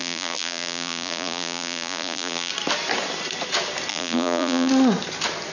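Small scattered clicks and light rustling of jewelry and its packaging being handled and sorted through, then a woman's drawn-out 'oh' near the end.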